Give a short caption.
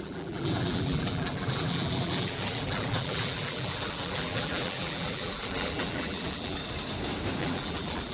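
An R62A subway train passing close on elevated track.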